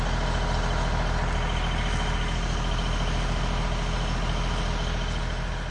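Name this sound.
truck engine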